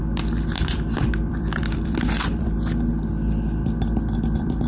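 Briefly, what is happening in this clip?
Pink snow fizz slime being poked and kneaded by hand, giving scattered crisp crackles and pops, over a steady low hum.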